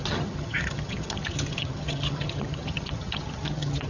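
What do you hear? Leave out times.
A kitten chewing and biting boiled small fish off a plate: a run of irregular wet clicks and smacks from its mouth, over a steady low hum.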